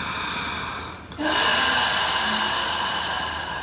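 A woman's slow, controlled breathing: the tail of an inhale, a brief break about a second in, then a longer, louder exhale that slowly tapers off. It is a Pilates lateral breathing demonstration, with the breath kept at an even volume.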